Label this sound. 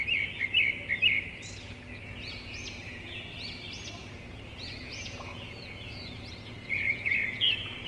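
gull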